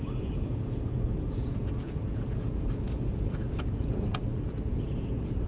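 Steady low outdoor rumble, with a few faint clicks near the middle.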